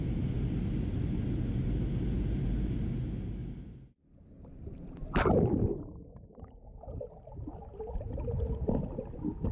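Steady roar of airliner cabin noise in flight, which cuts off abruptly about four seconds in. It gives way to underwater gurgling of a scuba diver's exhaled bubbles, with one loud rushing burst about five and a half seconds in.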